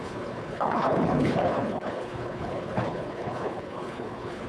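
Bowling alley din of balls and pins, with a sudden loud clatter about a second in that dies away over a second, like pins being struck on a lane. A short sharp knock comes near three seconds.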